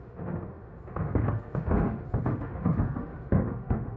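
Fireworks booming: a run of about six heavy bangs with rumbling between them, starting a little past a second in.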